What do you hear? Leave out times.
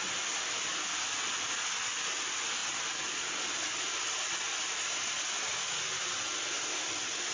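Steady hiss with a faint hum underneath: the running noise of KATO N-scale model trains on the layout's track.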